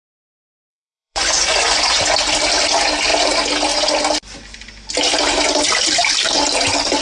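Silence, then hot water pouring from a stainless-steel kettle into a metal saucepan: a steady splashing rush that dips briefly about four and a half seconds in, then carries on.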